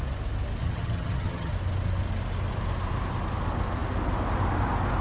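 Street traffic: a steady low engine rumble, with a passing vehicle's noise swelling in the second half.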